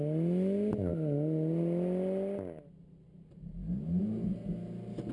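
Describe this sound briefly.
Alfa Romeo 4C's turbocharged 1.75-litre four-cylinder engine revving up and down several times.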